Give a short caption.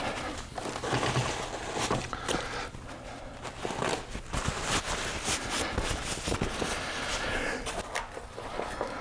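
Footsteps and small handling noises in a small room: scattered light clicks, knocks and rustles, quiet throughout.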